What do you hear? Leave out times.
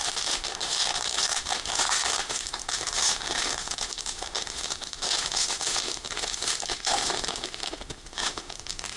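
Foil wrapper of a hockey trading-card pack crinkling and tearing as it is pulled open by hand: a dense run of crackles.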